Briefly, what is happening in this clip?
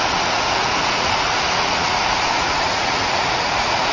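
Lucky Peak Dam's outlet release, the 'rooster tail', shooting a huge jet of water into the air that falls back as spray on the river: a loud, steady rushing of water that never lets up.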